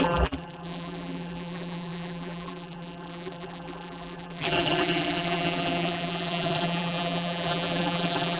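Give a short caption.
Small diesel tractor engine running steadily while pulling a sand-loaded trolley, heard in several cut-together clips.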